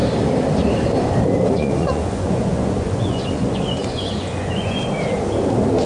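Outdoor ambience: a steady low rumble, with a few faint short chirps around the middle.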